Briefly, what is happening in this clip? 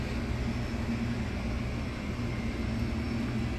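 Steady low mechanical drone of restaurant kitchen machinery, with a constant hum and no change in pitch.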